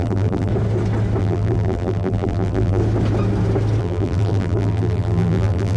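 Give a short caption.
Hitachi ZAXIS 75UR excavator's diesel engine running steadily under work, heard from inside the cab as a constant low hum.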